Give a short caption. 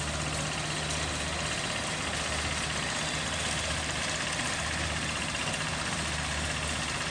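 Two-wheel hand tractor's single-cylinder diesel engine running steadily while it pulls a plough through the soil, a continuous low hum with an even pulsing beat.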